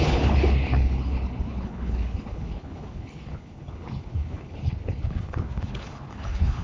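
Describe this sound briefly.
Street sound while walking along a pavement.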